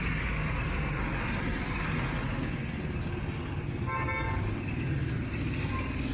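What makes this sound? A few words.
traffic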